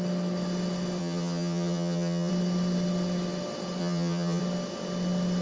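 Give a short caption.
Airliner's jet engines at low power heard from inside the cabin: a steady low hum with a few fainter higher tones.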